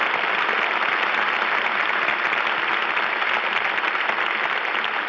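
Studio audience applauding steadily, a dense patter of many hands clapping, on a 1937 radio broadcast recording.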